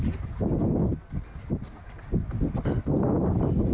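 Loud, wet eating sounds as a man bites into and chews a mouthful of cooked lobster tail meat, with a louder burst about a second in and again near the end.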